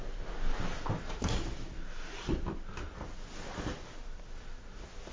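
A few knocks and rustles as a person shifts on a hospital bed under a sheet, the loudest knock about a second in.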